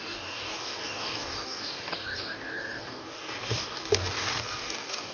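Songbirds singing in the woods: thin, warbling chirps and trills, with a short thump about four seconds in.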